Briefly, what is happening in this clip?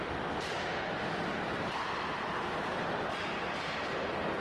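Steady loud rushing din of an ice hockey rink during a game, with a few sharper hissing scrapes over it.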